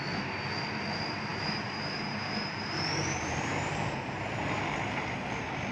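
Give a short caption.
Tracked rice combine harvester driving and turning on a paved road, its engine running steadily under load, with a high whine that rises and falls again and again.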